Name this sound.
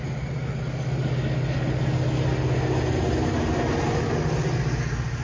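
commuter train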